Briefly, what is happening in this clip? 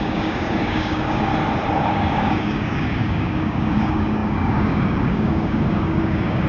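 KLM Boeing 777's twin GE90 turbofan engines running as the airliner rolls along the runway, a steady jet roar that grows louder over the whole stretch.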